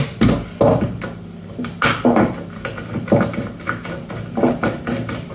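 Irregular light clicks and knocks of a hex-bit screwdriver working a stock bolt out of an airsoft AK rifle, with the rifle's body being handled and shifted.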